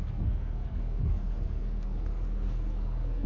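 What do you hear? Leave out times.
Car cabin noise while driving: a steady low rumble from the engine and road heard inside the car, with a few short low thumps.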